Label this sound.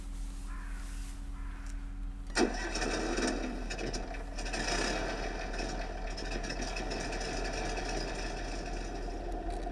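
RC car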